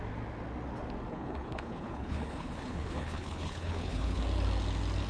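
Street traffic: a motor vehicle passing below, its rumble swelling about three and a half seconds in over steady road noise.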